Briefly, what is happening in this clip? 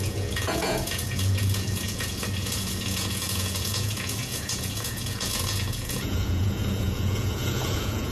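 Zucchini halves frying in oil in a pan under a glass lid: a steady crackling sizzle with fine popping.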